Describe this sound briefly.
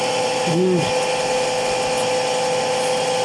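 A steady electrical hum.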